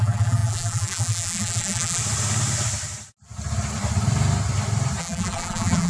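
Gram flour sizzling as it is poured into hot oil in a nonstick pan and stirred with a wooden spatula, over a steady low rumble. The sound cuts out briefly about halfway through.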